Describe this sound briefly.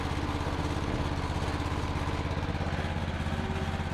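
Predator 212cc single-cylinder four-stroke engine, newly fitted to an old Ariens snowblower, pull-started by its recoil starter for its first start.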